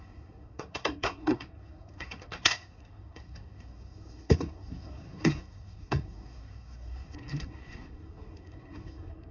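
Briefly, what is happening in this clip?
Scattered sharp plastic clicks and knocks as a Makita cordless stick vacuum and its clear cyclone dust cup are handled over a lidded trash bin, with the vacuum's motor off.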